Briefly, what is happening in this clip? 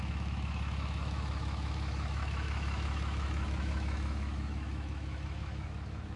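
Dodge Ram 2500's 6.7-litre Cummins inline-six turbodiesel idling steadily with a low, even hum.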